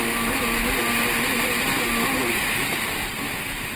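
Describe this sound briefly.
Race jet ski engine running hard, its pitch wavering up and down and dropping out a few times, over a constant hiss of water spray and wind on the onboard camera, with a few sharp knocks.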